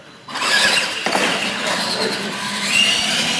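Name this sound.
RC truck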